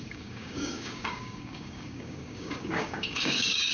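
A metal spoon scraping and clinking in a ceramic bowl of salt and copper carbonate mixture, loudest near the end, with a faint clink about a second in.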